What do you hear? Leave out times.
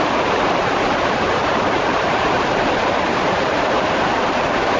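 River flowing with a distant waterfall: a steady, even rush of water that neither swells nor breaks.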